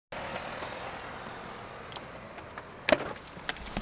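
Steady outdoor background noise, then a quick run of sharp knocks and clicks from about three seconds in.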